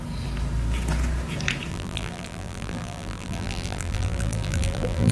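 Shih Tzu puppies feeding at a stainless steel bowl: faint scattered licking and smacking clicks.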